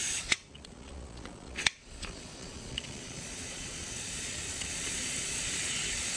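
Wall suction vacuum regulator hissing as air is drawn through it. The hiss cuts back with a click about half a second in, there is another click a little later, and then it builds steadily over the last few seconds as the regulator knob is turned up and the vacuum climbs.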